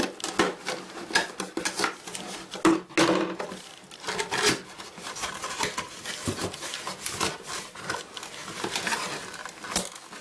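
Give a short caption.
Scissors snipping and cutting through the sealed end of a cardboard box, with irregular sharp clicks, scrapes and cardboard rustling as the box is handled.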